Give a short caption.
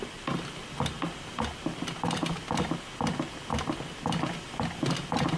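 Fingers pressing and pushing a lump of Play-Doh into a mould on a hollow plastic playset base.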